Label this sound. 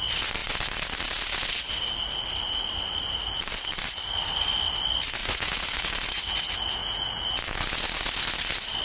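rat lure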